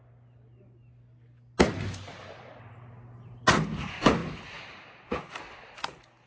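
Rifle shots on an outdoor range, each a sharp crack trailing off in a long echo: a loud one about one and a half seconds in, two more close together about three and a half seconds in, then three fainter shots near the end.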